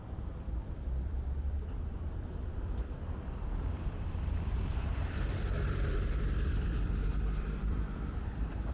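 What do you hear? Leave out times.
Road traffic on a city street.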